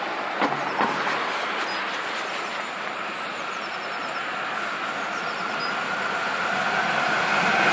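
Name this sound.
train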